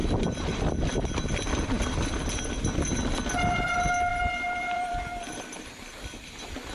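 Mountain bike rolling over rough trail with a heavy rumble of wind and tyre noise. About halfway through, a brake squeals on one steady high note for about two seconds. The rumble then dies down as the bike slows.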